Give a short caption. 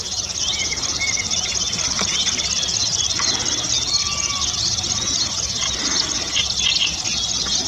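Meadow ambience: a steady high-pitched insect trill.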